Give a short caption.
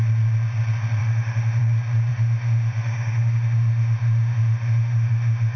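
Multirotor drone's electric motors and propellers buzzing steadily in flight.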